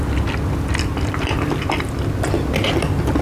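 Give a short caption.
Close-up chewing and biting of crispy KFC Double Down fried chicken, with scattered crunchy crackles from the breading all through.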